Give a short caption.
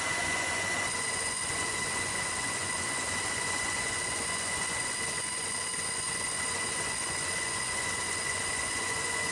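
Helicopter noise heard from on board.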